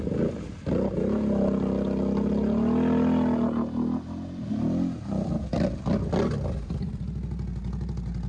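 Lifted mud ATV's engine revving hard under load as it churns through deep mud, its pitch climbing and holding for a few seconds, falling off about four seconds in, then running at a lower, steady speed.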